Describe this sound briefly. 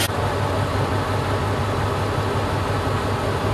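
KiHa 150 diesel railcar arriving at a station, with clicks as its wheels cross rail joints and stretches of high squealing as it slows. Under it the diesel engine keeps up a steady low hum.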